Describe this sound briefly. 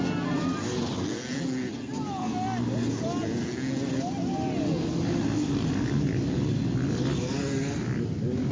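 A pack of off-road racing motorcycles running and revving hard as they ride past and away up the track, their engines overlapping in a continuous din. Voices are mixed in.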